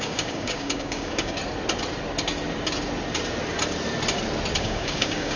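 Level crossing bell ringing faintly in quick, regular, sharp strikes, about four a second, while the barrier arms rise.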